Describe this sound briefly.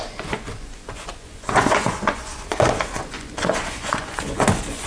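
Plastic meal trays with film lids being handled and set down on a countertop: irregular light knocks and clicks, with rustling and crinkling of the packaging.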